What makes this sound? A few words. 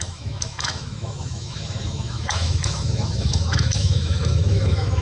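clicks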